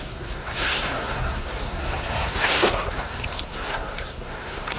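Water splashing twice, about a second in and again near three seconds, as a pike is held in the water for release, over a low steady rumble.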